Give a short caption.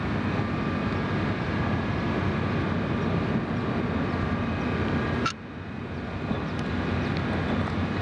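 A steady machine drone with several held tones over a haze of noise.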